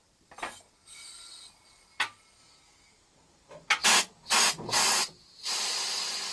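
Compressed air hissing through the valve and hose of a red portable tank. First a faint hiss and a sharp knock, then three short loud blasts, then a steady hiss from about five and a half seconds in.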